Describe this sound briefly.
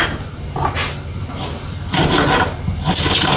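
Small kitchen knife cutting and trimming a raw artichoke on a wooden cutting board.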